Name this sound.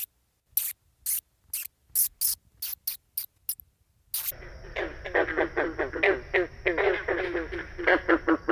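bat, frog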